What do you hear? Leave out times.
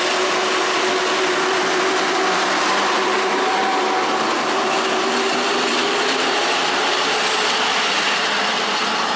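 Two PKP EP07 electric locomotives pulling an Intercity train away from the platform.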